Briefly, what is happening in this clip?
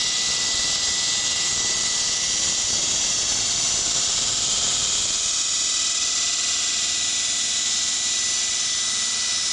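Husqvarna WS 220 wall saw spinning its diamond blade through a concrete wall under load, a continuous loud hissing grind with a thin, steady high whine. The saw is working at about 40% load.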